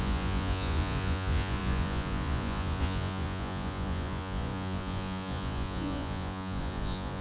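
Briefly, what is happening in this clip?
Open-air ambience: a steady low wind rumble on the microphone, with scattered short, high bird chirps throughout.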